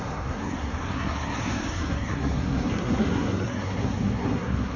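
Wind buffeting the microphone over the steady wash of small waves on the shore.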